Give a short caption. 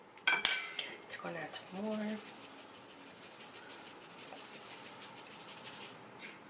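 Metal fork stirring a dry flour and panko breadcrumb coating in a bowl.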